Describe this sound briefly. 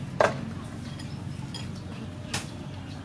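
Scattered light knocks and clicks of hands handling vegetables and a knife beside an aluminium basin.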